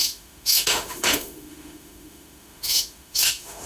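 Fabric scissors snipping through fabric squares, several short cuts in two clusters, near the start and again near the end, as small squares are cut out of the corners.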